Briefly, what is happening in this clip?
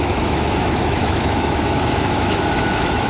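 Tractor-mounted forestry mulcher at work: the tractor's engine runs steadily under load as the mulcher shreds brush, a continuous drone with a steady whine over it.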